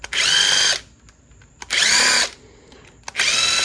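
Bosch 12-volt cordless driver spinning in three short runs, each under a second, with a high motor whine that rises as each run starts, as it backs out the small screws holding the cover on a Walbro carburetor.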